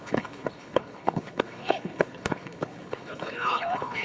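Outdoor youth soccer match: a run of sharp knocks, about three a second and irregular, with short shouts from players or spectators near the end.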